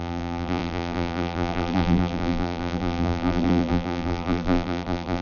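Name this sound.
excavator engine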